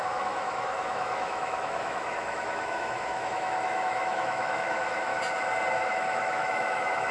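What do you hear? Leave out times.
Santa Fe F45 model locomotive running on the layout track: a steady whir of its electric motor and wheels rolling on the rails, slowly getting louder as the train approaches.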